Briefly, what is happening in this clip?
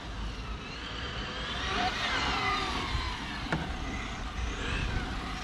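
Electric RC cars' brushless motors whining, the pitch sweeping up and down again and again as the cars accelerate and slow, with several sweeps overlapping.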